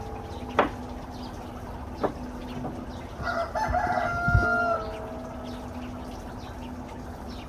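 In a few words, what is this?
rooster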